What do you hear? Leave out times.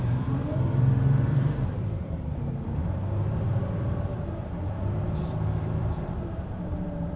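Inside a moving city bus: a steady low engine and road drone.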